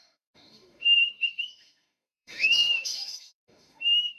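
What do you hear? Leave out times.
Sooty-headed bulbul (kutilang) singing persistently.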